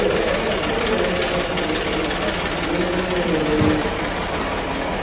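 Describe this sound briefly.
Indistinct voices of people talking in the background over a steady rumbling noise.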